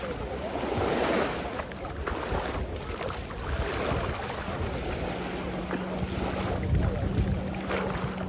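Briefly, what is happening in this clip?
Wind buffeting the microphone over the wash of waves on the shore, with a few louder swells.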